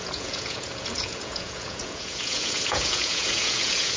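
Cornmeal-dredged fish pieces frying in hot oil: a crackling sizzle that swells into a louder, denser hiss about two seconds in. There is a single light knock just before the three-second mark.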